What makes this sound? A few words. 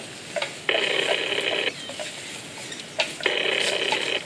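water buffalo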